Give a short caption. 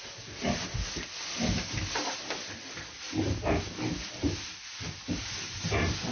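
A heavily pregnant sow grunting in short, irregular grunts while she roots and tosses straw bedding with her snout, the straw rustling: restless nest-building shortly before farrowing.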